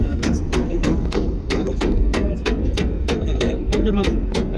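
Hammer striking repeatedly at an even pace, about three sharp blows a second.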